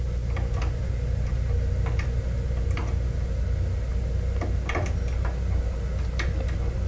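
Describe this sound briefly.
Irregular small clicks and ticks of wires being handled and worked into the screw terminal strip of an alarm control panel's circuit board.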